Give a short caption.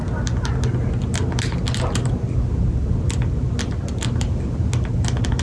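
A quick, uneven run of small plastic clicks as a TV remote's buttons are pressed again and again to step across an on-screen keyboard and enter letters, faint over a low steady hum.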